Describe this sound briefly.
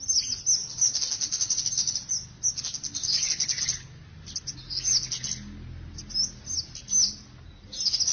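Scarlet-headed flowerpecker (cit kemade) lure recording.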